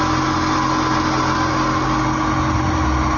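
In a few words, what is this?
electric motor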